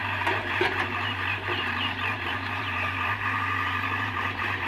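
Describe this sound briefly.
Hyundai 85A mini excavator working: its diesel engine runs steadily under load, with a high hydraulic whine over it as the boom and bucket dig and swing soil.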